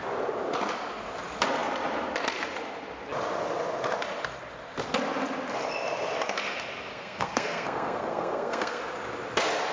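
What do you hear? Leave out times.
Skateboard wheels rolling on a hard tiled floor, broken by about a dozen sharp cracks of the board popping and slapping down.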